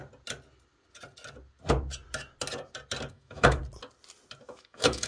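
A run of clicks and knocks from hands-on work on metal conduit and fittings, with three heavier thumps about two, three and a half, and five seconds in.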